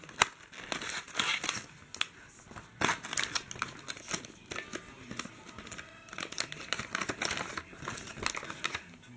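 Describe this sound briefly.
Packaging being handled: a cardboard box opened and a clear plastic case slid out and turned in the hands, making rustling and crinkling with many sharp clicks and taps of hard plastic.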